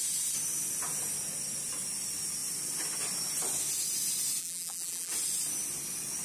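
Muller Martini Amigo Plus perfect binder running: a steady high hiss over a low hum, with scattered light clicks and knocks from the moving machine. The hiss grows louder at the start and again from about three and a half seconds to nearly six seconds in.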